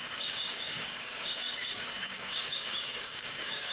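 Insects trilling steadily, high-pitched, with a short chirp repeating in quick runs about once a second.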